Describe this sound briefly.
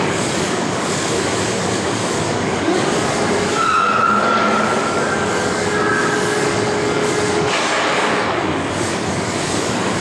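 Steady industrial hiss and hum.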